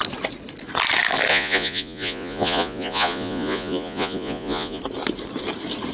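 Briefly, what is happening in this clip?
A person chewing and biting into crusty oriental-style pizza, with many small mouth clicks and smacks.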